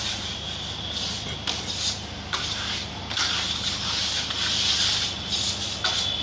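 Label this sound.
trowel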